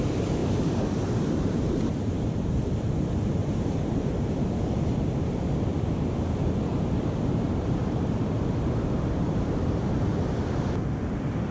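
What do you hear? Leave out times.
Ocean surf breaking on a sandy beach, with wind buffeting the microphone: a steady rushing noise.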